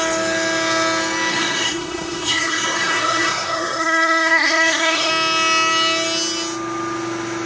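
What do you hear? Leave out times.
Router table running a roundover bit.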